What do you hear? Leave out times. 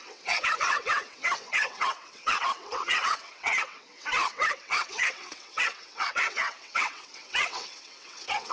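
A pack of dogs barking at a large snake they are attacking, several dogs at once.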